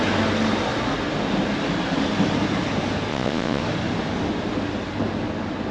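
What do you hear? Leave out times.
Outdoor street traffic: a vehicle's engine hum and tyre noise under a steady rush, fading slowly as it moves away.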